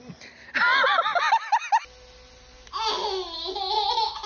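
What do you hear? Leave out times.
A baby laughing.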